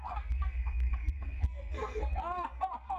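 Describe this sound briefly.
A person laughing in repeated short bursts, in two runs, over a steady low rumble.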